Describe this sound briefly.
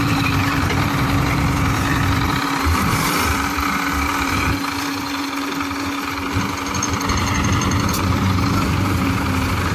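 Diesel engines of heavy machinery, a mobile crane and an excavator, running steadily near idle.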